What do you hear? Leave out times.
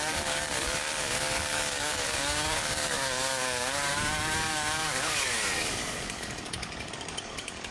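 Chainsaw engine running and revving, its pitch rising and falling over and over.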